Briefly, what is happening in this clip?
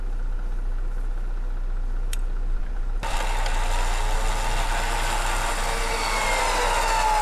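Vehicle engine revving hard under load during a pull to free a pickup stuck in soft ground.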